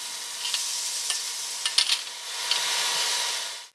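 Green beans sizzling as they sauté in olive oil in a skillet, with a few light clicks in the pan; the sizzle cuts off suddenly near the end.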